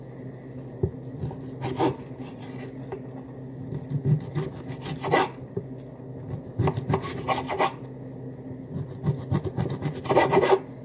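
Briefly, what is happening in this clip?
Knife and fork cutting into a piece of cooked meat, the blade scraping against the surface beneath in several separate bursts, over a faint steady low hum.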